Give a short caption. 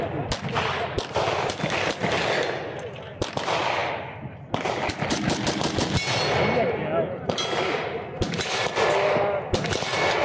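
Fully automatic gunfire from several guns.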